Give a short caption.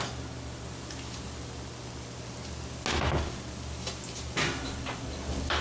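A cast iron skillet is taken out of the oven and set down on a glass-top electric stove.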